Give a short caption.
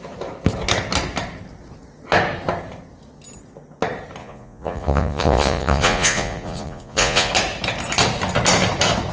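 A corrugated steel roll-up storage-unit door being unlocked and raised.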